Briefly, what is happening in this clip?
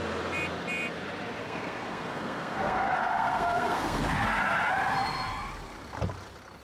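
Car driving with road noise.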